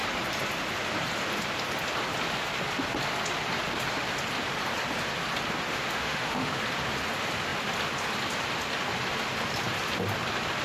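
Steady rain falling, an even hiss of patter with no break. A few light knocks are heard about two and a half seconds in and again about nine and a half seconds in.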